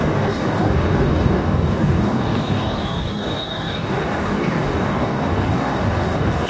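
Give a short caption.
Busy street traffic noise with a few short vehicle horn toots, and some quick metallic clinks of cooking utensils at a street-food griddle, with abrupt cuts in the sound.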